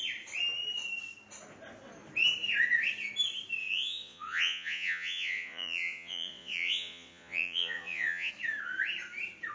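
A person whistling in Silbo Gomero, the whistled language of La Gomera: loud whistled phrases made of quick rising and falling pitch glides, with a short pause about two seconds in.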